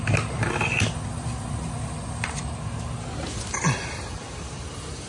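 Several sharp clicks and taps as a static-pressure probe is handled at a port in a foil-taped supply duct, over the steady low rumble of the air handler's blower running. One more short knock comes about three and a half seconds in.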